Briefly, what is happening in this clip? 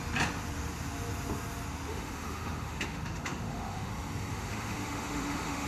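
Hyundai 330LC-9S crawler excavator's diesel engine running steadily while it digs and swings, with a few sharp knocks and clunks.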